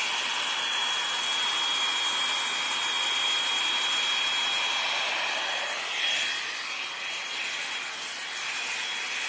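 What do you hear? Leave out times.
L'Ange Max Volume hot-air brush running.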